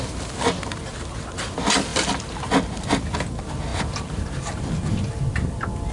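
Hands working tent guylines and a plastic stake against wooden dock boards: scattered clicks, light knocks and rubbing over a low steady rumble.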